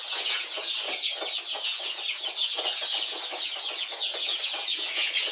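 A large flock of young brown chickens peeping and chirping all at once: a dense, steady chorus of many short, high, falling calls.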